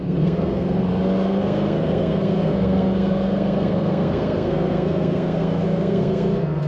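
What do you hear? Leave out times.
1968 Chevrolet Camaro's V8 engine pulling hard under acceleration.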